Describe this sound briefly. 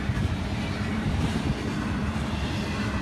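Florida East Coast Railway intermodal freight cars, double-stack container wells and trailer flatcars, rolling past close by: a steady loud rumble and clatter of steel wheels on the rails. Thin high wheel squeal comes and goes.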